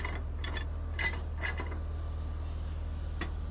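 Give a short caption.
Diesel truck engine idling with a steady low hum, while a cargo strap is worked at the flatbed's side rail.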